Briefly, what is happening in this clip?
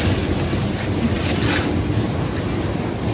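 Wind buffeting the microphone, with plant leaves rustling and a few sharp snaps as plants are pulled up by hand.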